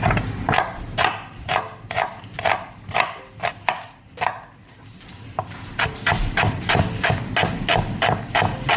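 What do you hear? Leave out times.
Chef's knife chopping fresh parsley, red onion and tomato on a wooden cutting board.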